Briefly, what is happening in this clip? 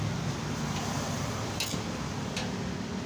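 Steady mechanical hum.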